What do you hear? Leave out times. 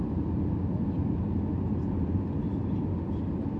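Steady low roar of a Ryanair Boeing 737-800's cabin on final approach to landing: the engines and rushing airflow heard from inside the passenger cabin.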